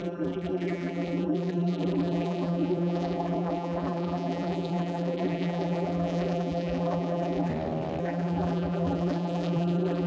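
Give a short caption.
Several 150 cc racing kart engines running hard together, their pitches rising and falling as the karts accelerate and lift through the corners.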